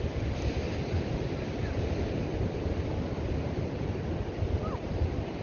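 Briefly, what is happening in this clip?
Wind buffeting the microphone over the steady wash of ocean surf.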